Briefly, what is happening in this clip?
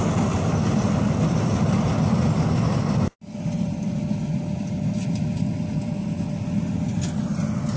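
Combine harvester running steadily while cutting paddy: a low engine drone mixed with the noise of the cutter and threshing machinery.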